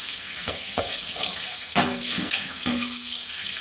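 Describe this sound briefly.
Kitchen tap running into a stainless steel sink while dishes are rinsed under it, with a few sharp clinks of crockery.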